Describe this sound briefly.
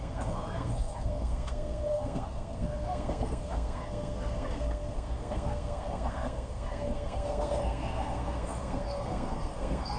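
Express train running at speed, heard from an open coach door: a steady rumble with wheels clacking over rail joints.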